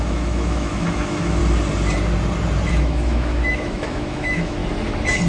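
Panasonic microwave oven running with a steady low hum that cuts off about three and a half seconds in as the heating cycle ends, while it gives a series of short, high beeps signalling that the cooking is done.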